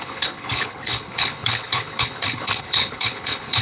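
A vegetable peeler scraping the skin off a raw potato in quick, repeated strokes, about three to four a second.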